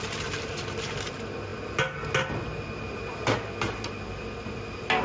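Metal kitchenware clanking against a large aluminium stockpot: four sharp knocks, two close together about two seconds in, one a little after three seconds and one near the end, over a steady background hiss.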